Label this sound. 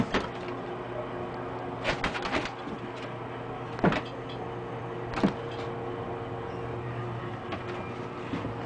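dog claws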